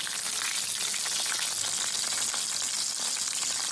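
Battered chicken pieces deep-frying in hot oil in a wok: a steady sizzle with dense crackling and popping, cut off abruptly at the end.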